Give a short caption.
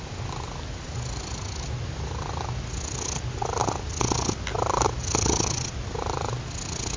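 Domestic cat purring steadily at close range.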